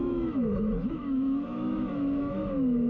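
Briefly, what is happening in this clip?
DJI FPV drone's motors and propellers whining, the pitch rising and falling with the throttle.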